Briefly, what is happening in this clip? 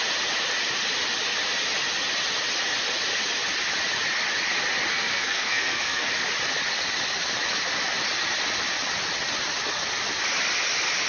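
Steady loud rush of jet engine and airflow noise, picked up by a camera mounted under a military jet carrying bombs, through the takeoff run and in flight.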